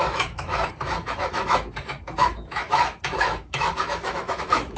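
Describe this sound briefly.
A jeweler's file rasping across the top of a tufa-cast sterling silver ring in quick back-and-forth strokes, filing down the raised water wave design. The strokes come in runs with a few brief pauses.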